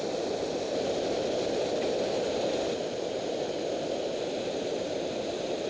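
Water pouring over a low-head dam spillway, a steady rushing noise.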